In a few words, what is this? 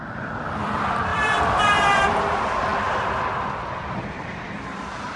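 road traffic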